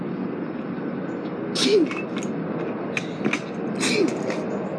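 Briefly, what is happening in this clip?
Scattered sharp clacks and ticks at irregular intervals over steady street background noise.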